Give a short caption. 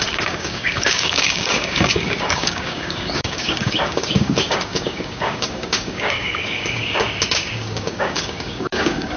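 Close-up crunching and chewing of crispy deep-fried battered chicken wings as they are bitten and pulled apart: many irregular sharp crackles in quick succession, with a few louder crunches.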